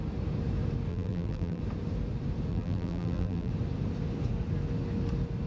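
Steady low rumble of engine and airflow noise inside an airliner cabin on approach, with a faint steady hum over it.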